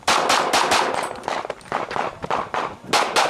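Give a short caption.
Pistol fire in quick strings of about five to eight shots each, roughly four strings with short pauses between them as the shooter moves between positions on a practical shooting stage.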